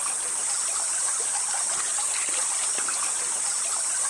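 Rainforest ambience: a steady high-pitched insect drone over an even hiss of running water, with a few faint ticks.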